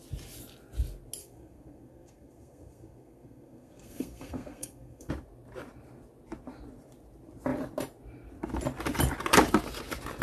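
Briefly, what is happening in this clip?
Hands unpacking a boxed strap set.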